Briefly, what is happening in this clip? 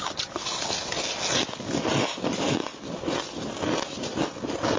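Freezer frost crunching as it is bitten and chewed: dense, rapid, irregular crunches.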